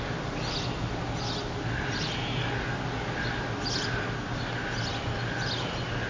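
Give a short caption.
Diesel locomotive idling with a steady low hum, while birds chirp over it again and again.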